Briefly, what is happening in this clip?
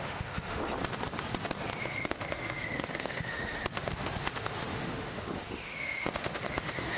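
Fireworks finale barrage: aerial shells bursting in quick, irregular succession with crackling bangs.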